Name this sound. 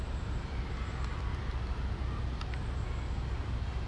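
ambience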